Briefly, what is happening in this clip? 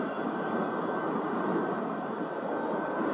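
Aircraft turbine engines running with a steady roar.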